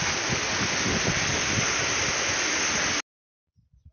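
Heavy rain pouring down, with water gushing off roof spouts: a loud, steady rushing. It cuts off suddenly about three seconds in.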